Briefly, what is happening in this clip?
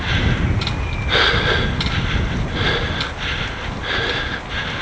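A cyclist's hard, rapid breathing while climbing a steep cobbled hill.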